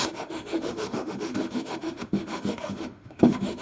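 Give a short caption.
Motor-driven sanding disc running loud and steady as a wooden saw handle is sanded against it.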